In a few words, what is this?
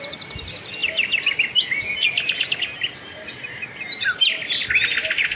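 birds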